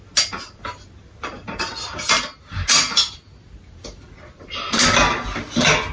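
Steel parts of an IKEA Råskog trolley clinking and knocking against each other as the frame and basket are fitted together by hand: a string of short metallic knocks, with a closer run of them about four and a half seconds in.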